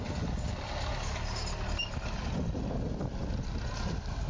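Diesel engines of a Farmtrac and a Deutz-Fahr tractor running under load, pulling mouldboard ploughs through the soil: a steady, dense low rumble.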